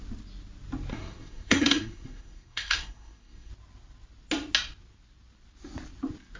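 Handling noise from a 1955 Olivieri classical guitar being turned and moved about: four short knocks and brushes against the wooden body, the loudest about one and a half seconds in.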